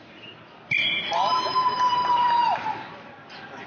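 Referee's whistle blown once in a long, steady blast of about a second and a half, after a sharp knock, stopping the wrestling action.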